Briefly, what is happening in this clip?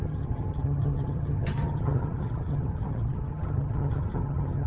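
Toyo Denki early GTO VVVF inverter of a Hakodate 3000-series tram pulling away.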